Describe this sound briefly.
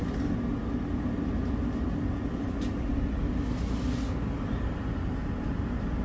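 Elevated metro train standing at a station: a steady low rumble and hum.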